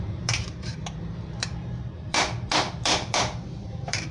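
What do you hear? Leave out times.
A hardened sheet of jaggery brittle (gur gachak) being struck and cracked apart in a glass bowl.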